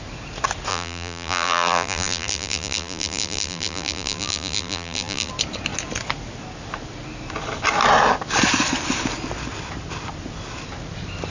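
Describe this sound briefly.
Drawing tools handled on paper.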